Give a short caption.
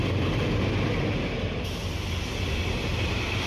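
Train passing close by, with its wheels clicking over the rail joints.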